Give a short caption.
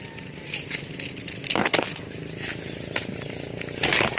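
Dry grass and reed stems rustling and snapping as they are pushed through, with a few sharp cracks.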